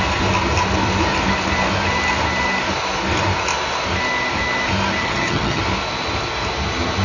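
3D-printed propeller spinning under rubber-band power, a steady whir with a low hum.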